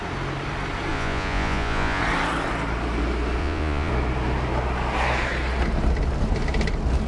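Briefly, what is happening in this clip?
Fiat Panda's small petrol engine running as the car drives through town, heard from inside the cabin, its pitch stepping up and down with speed and gear changes.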